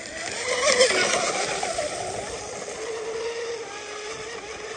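Proboat UL-19 RC hydroplane running fast across the water: the steady, slightly wavering whine of its Tenshock 3760 2300 kV brushless motor and propeller, with hiss from the spray. The sound swells loudest about a second in.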